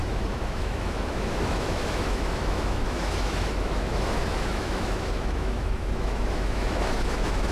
Sound effects > Other
250801 195708 PH Ship travelling in the seas
Ship travelling in the seas. (Take 1) I made this recording on a ferryboat travelling between Calapan city and Batangas city (Philippines), pointing the recorder to the bow of the ship. One can hear the sea waves on the hull, and the engine/machinery of the ship in the background. Recorded in August 2025 with a Zoom H5studio (built-in XY microphones). Fade in/out applied in Audacity.
ferry, field-recording, motorboat, ship, travelling, trip, water